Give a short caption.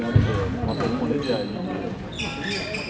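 Voices and general hubbub echoing in a large sports hall with several badminton games under way.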